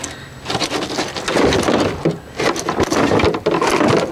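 Irregular knocking, rattling and rustling of close handling in a canoe, loud and uneven, as a hook is worked free of a northern pike lying in a landing net.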